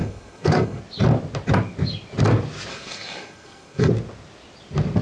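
About seven uneven, dull knocks of a Series 1 Land Rover gearbox main shaft and gear on a wooden workbench as a tight-fitting third gear is forced down onto the shaft.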